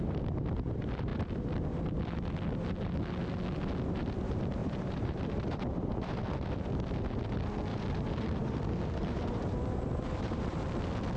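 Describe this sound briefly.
Steady, loud wind buffeting on the microphone of a rider at speed on a Kawasaki Ninja ZX-10R. The bike's inline-four engine note sits faintly beneath it, slowly rising in pitch as it gathers speed.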